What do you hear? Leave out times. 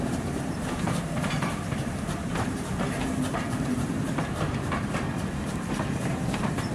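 A railway train running past, its wheels clicking over rail joints above a steady rumble.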